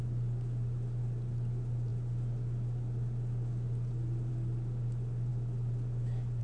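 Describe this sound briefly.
A steady low hum at an even level.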